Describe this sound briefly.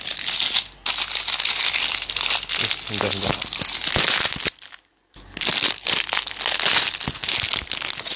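Paper and clear plastic bread packaging crinkling and tearing as it is opened by hand, in irregular stretches.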